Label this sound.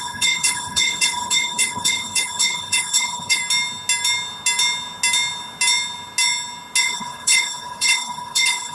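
crossing bell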